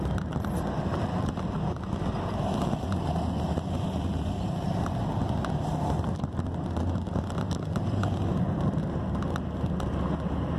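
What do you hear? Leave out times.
Car on the move, heard from inside the cabin: steady engine and tyre road noise.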